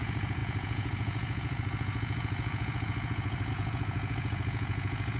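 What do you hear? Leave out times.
Ford 5000 tractor's four-cylinder engine running steadily as the tractor drives along.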